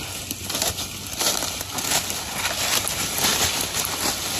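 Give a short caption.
Footsteps crunching through dry fallen leaves on a forest floor.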